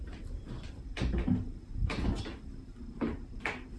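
About four soft knocks and rubs of an apple and an orange being picked up and set down on a tabletop.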